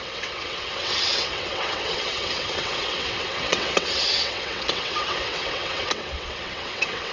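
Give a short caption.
Koi fish curry simmering and sizzling in oil in an aluminium kadai.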